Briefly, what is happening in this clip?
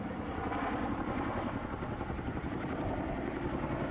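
CH-47 Chinook tandem-rotor helicopter flying past, its engines and twin rotors making a loud, steady drone.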